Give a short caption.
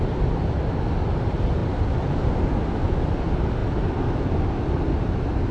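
Surf from small waves breaking and washing up a sandy beach: a steady rush of sea noise.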